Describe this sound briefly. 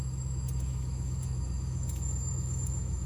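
Chevrolet Caprice Classic's V8 engine idling steadily, heard from inside the cabin as a low rumble, running after months in storage.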